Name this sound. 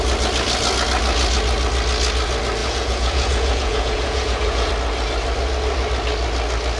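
diesel locomotive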